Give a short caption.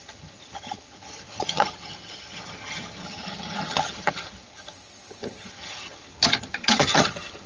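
Camping gear being handled inside a small van: irregular knocks, clinks and rustling as things are moved in and out of a wooden storage box and set on a wooden board, with a few sharp clicks standing out.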